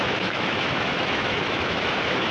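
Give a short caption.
Steady rain falling on hard surfaces.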